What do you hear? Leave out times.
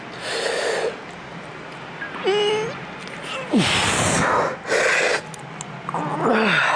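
A man breathing hard while lifting.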